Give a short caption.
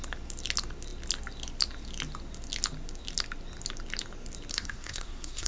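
Close-miked wet mouth sounds: lips and tongue licking and smacking on fingers in ASMR spit painting, a dense, irregular run of small sticky clicks.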